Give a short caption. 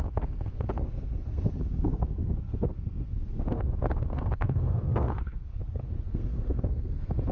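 Strong wind buffeting the microphone, a heavy low rumble with irregular gusts, over waves washing against rocks.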